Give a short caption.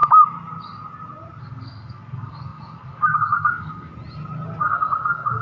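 Zebra dove (perkutut) singing.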